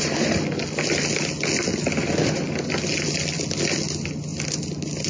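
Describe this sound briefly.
Lumps of glitter-flecked reformed gym chalk crunching and crumbling as hands squeeze them, with a dense crisp crackle of breaking chunks and falling powder.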